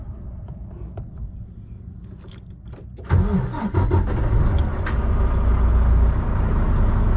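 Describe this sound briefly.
Knocks and clicks of climbing into the truck cab.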